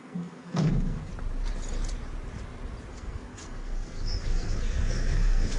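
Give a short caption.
Van driving off, heard from a camera mounted on its outside.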